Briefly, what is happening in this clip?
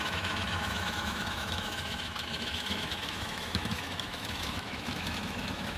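HO-scale model trains running on the layout: a steady electric-motor hum with wheels rattling over the track.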